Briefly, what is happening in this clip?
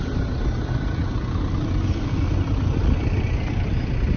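Scania K230UB city bus's diesel engine idling with a steady low rumble at the stop while passengers board.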